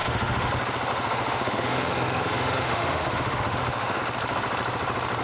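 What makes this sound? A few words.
motorcycle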